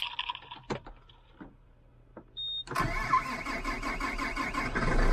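A few clicks and a short high beep in the cab, then the farm tractor's diesel engine fires about two and a half seconds in on a cold start and keeps running steadily.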